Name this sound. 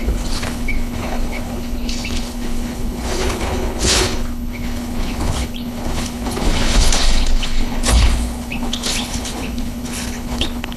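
quail chick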